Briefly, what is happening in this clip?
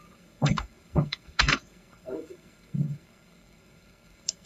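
Sparse clicking of a computer mouse and keys, faint over near silence.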